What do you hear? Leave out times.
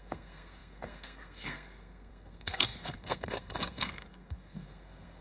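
Handling noise from a phone being grabbed and moved.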